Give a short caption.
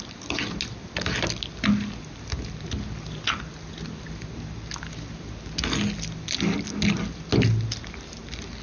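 Thick slime being stirred and folded with a spatula in a glass bowl.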